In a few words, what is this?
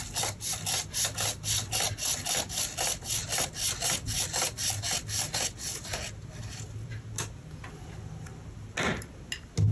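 pen on paper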